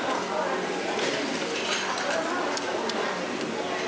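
Background chatter of other people talking, with a few light clinks of tableware.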